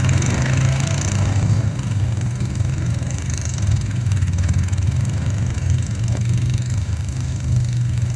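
Steady motor hum with a high hiss on top, slowly fading.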